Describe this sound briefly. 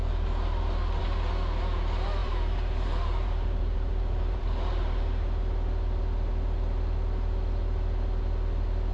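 Diesel engine of a converted Rottne H20 harvester carrying a winch, running steadily at a constant speed with a deep hum and a steady tone. Higher wavering sounds rise and fade over it several times.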